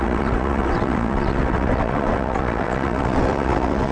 train and car traffic, Muggenhof/Nuremberg
cut effect heard from car traffic on a sunken road, Muggenhof